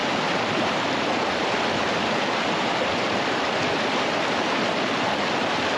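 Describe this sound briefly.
Rushing creek water pouring over rocks in shallow rapids close by, a loud, steady rush of white water.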